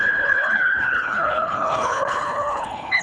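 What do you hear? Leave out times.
An emergency siren wails in slow rising and falling sweeps.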